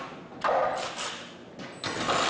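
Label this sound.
power wrench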